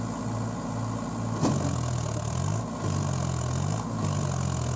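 Mahindra Arjun 555 DI tractor's four-cylinder diesel engine labouring as the tractor, stuck in mud, strains against a loaded trolley; its pitch dips and rises about once a second. A single sharp knock comes about one and a half seconds in.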